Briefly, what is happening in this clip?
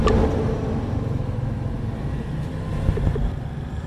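A motor vehicle engine running steadily at a low pitch.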